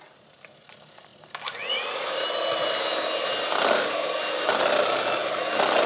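Electric hand mixer switched on about one and a half seconds in, its motor whining up to speed and then running steadily as the beaters churn cassava flour and water into tô dough. Before it starts, a few faint clicks of the mixer being handled.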